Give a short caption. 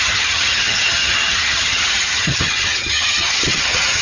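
Motorized toy train running around a plastic track: a steady high whirring rattle.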